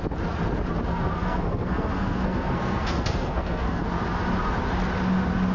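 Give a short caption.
Steady road and vehicle noise on the move, with a low, even hum underneath and a few faint clicks.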